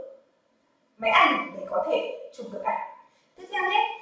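A woman speaking in short phrases with a brief pause between them; only speech.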